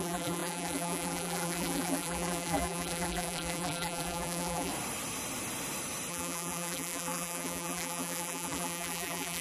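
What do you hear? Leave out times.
Steady rush of aircraft turbine noise on a flight line.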